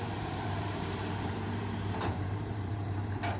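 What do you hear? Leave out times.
Hitachi hydraulic crawler excavator's diesel engine running at a steady low hum while it digs wet mud, with about eight sharp metallic knocks and clanks from the working arm and bucket at irregular intervals.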